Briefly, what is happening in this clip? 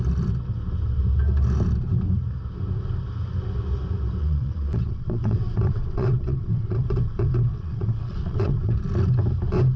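Sailing trimaran under way: wind buffeting the action camera's microphone as a deep, steady noise, mixed with water rushing past the hulls, and scattered clicks and knocks from the boat.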